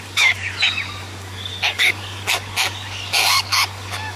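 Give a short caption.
A group of apostlebirds calling: a long run of short, harsh calls in quick succession, over a faint low hum.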